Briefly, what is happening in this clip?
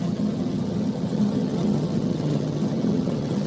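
Hydroelectric generating units running in a power station machine hall: a loud, steady machine hum with one strong steady tone over a low rumble.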